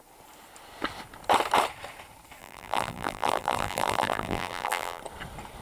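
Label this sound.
footsteps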